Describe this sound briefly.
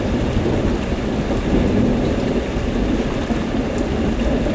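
Steady rain falling.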